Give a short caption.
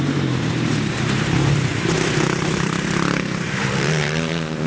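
Motocross motorcycle engine running hard, its pitch rising and falling as the throttle is worked.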